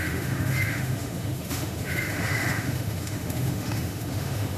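Vegetable Manchurian balls sizzling steadily as they deep-fry in a kadai of hot oil.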